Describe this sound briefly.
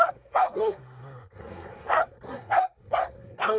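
Two dogs, a large shepherd-type dog and a small dog, growling and barking at each other.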